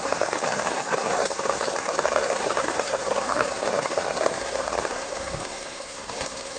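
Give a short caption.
A pot of fish soup with cauliflower and vegetables at a rolling boil, bubbling steadily.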